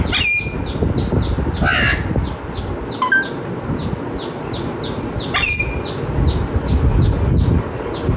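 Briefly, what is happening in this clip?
A parrot, the Alexandrine parakeet known as the raw parrot, giving a series of loud, short whistles and squawks with sliding pitch. Faint, rapid chirping from other birds runs underneath.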